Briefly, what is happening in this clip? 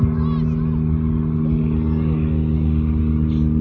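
A steady drone from an engine running at a constant idle, its pitch holding almost level throughout. Faint distant shouts carry over it.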